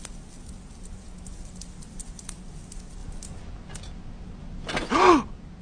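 A quick run of small, light clicks and scratchy ticks. About four and a half seconds in comes one short tone that rises and falls, much like a brief vocal 'hm?'.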